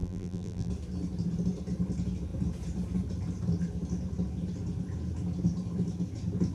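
A motor running with a steady low hum and a faint rattle.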